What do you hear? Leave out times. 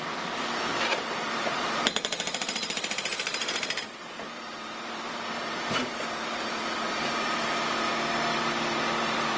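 Hydraulic breaker on a Case backhoe hammering asphalt pavement: a fast, continuous rattling pound over the machine's running diesel engine.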